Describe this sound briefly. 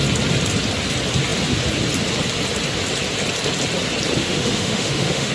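Steady rain falling, with a low rumble of thunder underneath.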